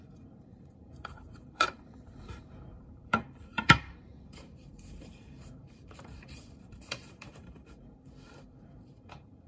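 Light clicks and knocks of plastic model boxcar kit parts being handled and set down on a wooden table. A handful of sharp taps, the loudest about three and a half seconds in, with quiet rubbing between them.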